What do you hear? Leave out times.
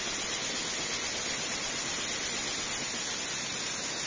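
Tsudakoma weaving loom running at speed with its mechanical tuck-in device working: a loud, steady mechanical noise with a strong high hiss.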